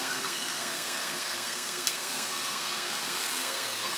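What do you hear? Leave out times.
Steady rushing hiss of highway traffic, broken by a few sharp clicks.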